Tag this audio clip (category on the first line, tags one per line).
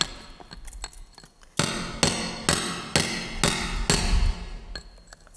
Sound effects > Human sounds and actions
cave
quarry
mining
chisel